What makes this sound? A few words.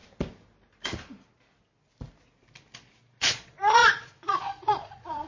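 baby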